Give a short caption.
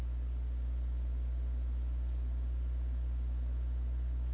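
Steady low electrical hum at an even level, with no other sound standing out above it.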